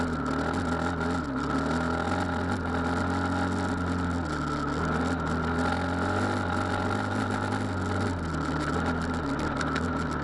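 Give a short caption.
Gas Gas 450 Wild HP engine running under load, its pitch rising and falling with the throttle.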